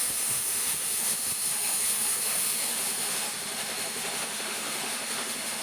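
Band sawmill running steadily: a low engine drone with a steady high whine from the saw, and a few low knocks in the first second or so as the log is handled on the carriage.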